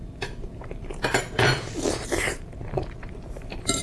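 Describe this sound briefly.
Metal fork clinking against a dessert plate.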